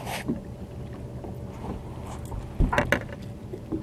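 Mostly quiet, with faint handling noises from an angler kneeling on a bass boat deck: a brief rustle at the start, then a soft thump and a few clicks about two and a half seconds in as he shifts and handles his jerkbait.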